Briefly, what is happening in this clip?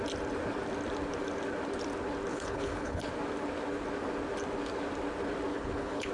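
Eating by hand from a steel plate: soft squishing of rice and curry worked with the fingers, and chewing, with a few sharp clicks over a steady low hum.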